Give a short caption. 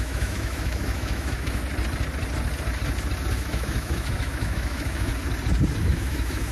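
Motorised orchard sprayer's engine-driven pump running steadily.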